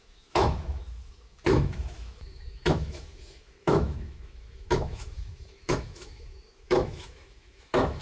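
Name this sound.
mortar and pestle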